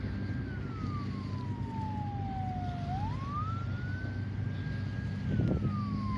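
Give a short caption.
A coast guard patrol boat's wailing siren, each cycle climbing quickly in pitch, holding briefly.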